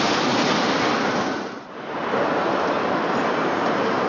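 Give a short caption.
Steady rolling noise of a moving train.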